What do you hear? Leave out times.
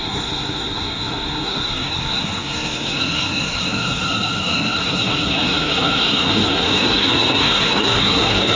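Class 350 Desiro electric multiple unit moving slowly through the station.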